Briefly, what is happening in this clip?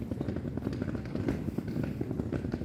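Outdoor street ambience picked up while walking, dominated by a low, uneven rumbling noise.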